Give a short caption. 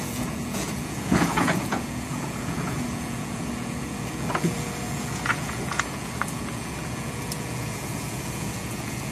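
Hidromek 300 crawler excavator's diesel engine running steadily while it digs and lifts soil, with a few sharp knocks from the bucket and boom.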